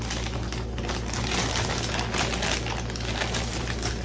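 Packaging crinkling as it is handled and opened: a steady run of small, dense crackles.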